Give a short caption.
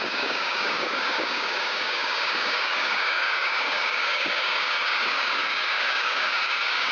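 Boeing 787-8 Dreamliner's twin turbofan engines at takeoff thrust during the takeoff roll, a loud, steady jet rush heard from behind the aircraft as it accelerates away down the runway.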